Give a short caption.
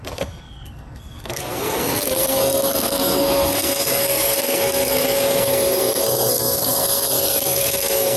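Dyson DC14 upright vacuum cleaner running steadily with a high motor whine while it cleans fine dirt and fluff from carpet.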